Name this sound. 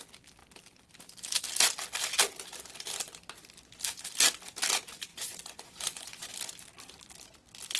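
card pack wrapper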